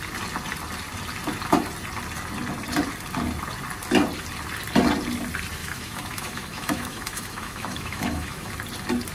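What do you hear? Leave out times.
Corn kernels frying in hot oil in a metal pot, a steady sizzle.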